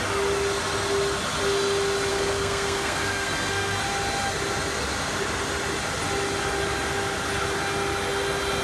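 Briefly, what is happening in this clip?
Automatic-loading CNC router cutting machine running: a steady high whine with a slight flutter rides over a continuous rushing machine noise.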